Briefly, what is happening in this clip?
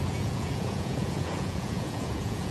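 Steady low hum and rumble of factory machinery running in a leaf spring workshop.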